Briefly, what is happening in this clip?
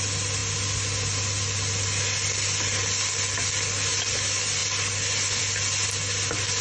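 Chopped onion sizzling as it fries in an aluminium pot, stirred with a wooden spoon that clicks and scrapes against the pot.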